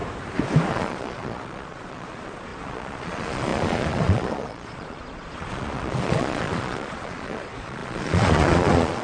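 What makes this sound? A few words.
ocean waves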